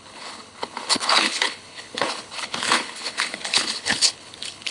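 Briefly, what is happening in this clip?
Cardboard firework box being opened by hand and the tubes inside handled: a run of short rustles, scrapes and taps.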